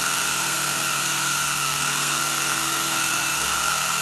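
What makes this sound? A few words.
belt grinder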